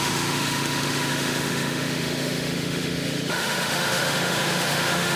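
BlueBird power rake's small gas engine running steadily at an even speed, driving its high-speed impeller reel across the turf. The sound changes abruptly about three seconds in.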